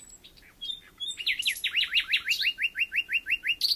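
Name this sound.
songbird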